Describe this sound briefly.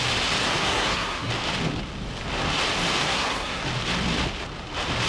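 Tropical-storm wind and driving rain.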